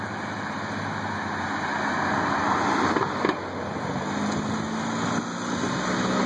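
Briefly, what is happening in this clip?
Street traffic.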